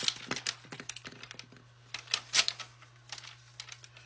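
Irregular light clicks, taps and rustles of close handling, densest in the first second and again past the middle, over a steady low hum.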